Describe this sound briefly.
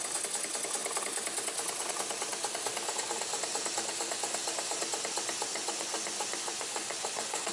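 Jensen #50 model steam engine running steadily on steam from its riveted boiler: a fast, even chuffing beat over a steady hiss.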